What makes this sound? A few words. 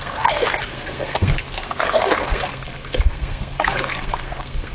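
water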